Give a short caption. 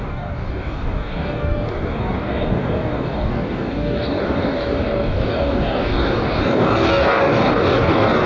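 Boeing 777-300ER's twin GE90-115B turbofans on final approach.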